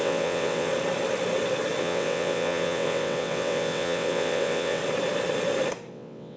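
Food processor motor running steadily as its blades grind peanuts into a paste, then cutting off suddenly about five and a half seconds in.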